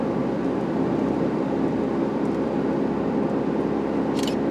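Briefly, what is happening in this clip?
Nissan Vanette van driving on a wet road, heard from inside the cab: a steady engine hum over tyre and road noise.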